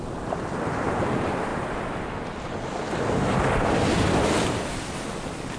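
A steady rushing noise like surf or moving water, swelling louder for about a second midway, then settling back.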